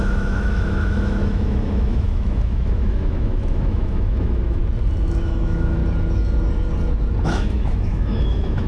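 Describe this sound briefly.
Ferrari Testarossa's flat-12 engine heard from inside the cabin while driving, its revs rising and dropping in steps through the gears, over a steady low road rumble.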